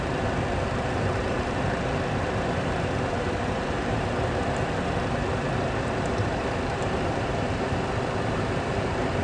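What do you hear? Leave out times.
Steady cockpit background hum of a Boeing 737 Classic flight simulator in flight: the simulated engine and airflow sound.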